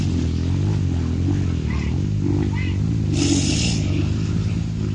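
Dirt bike engine running and revving, its note rising and falling unevenly, with a brief hiss of noise about three and a half seconds in.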